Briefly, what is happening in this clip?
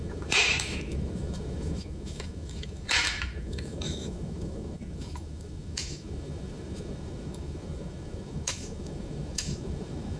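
Small plastic parts of a kit film projector being handled and fitted together: faint rubbing and ticking.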